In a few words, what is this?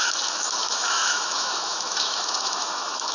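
birds feeding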